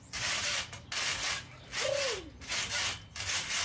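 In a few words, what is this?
trampoline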